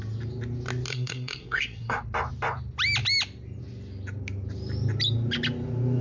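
Javan myna calling: a quick run of short clicks and harsh squawks, then two loud arched whistled notes about three seconds in, and a few sparser calls after.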